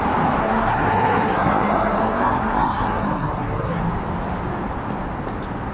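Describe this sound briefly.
City street traffic.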